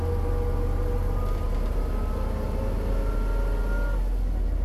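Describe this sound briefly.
Running noise of the vehicle carrying the camera.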